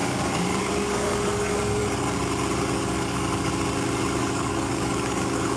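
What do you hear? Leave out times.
Powerboat engine running steadily at speed, heard from aboard, with a constant drone over the rush of the wake.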